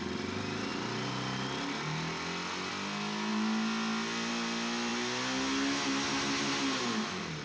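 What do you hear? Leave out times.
Honda NX400i Falcon's single-cylinder engine revved from idle.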